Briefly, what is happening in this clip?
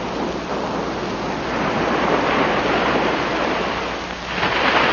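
Sea surf: waves breaking and washing in three slow swells, each rising and fading, the third the loudest.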